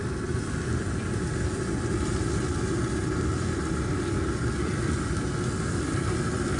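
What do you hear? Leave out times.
Country Smokers pellet grill running on high to sear strip steaks: a steady low noise from its fire and fan, with a faint steady hum over it.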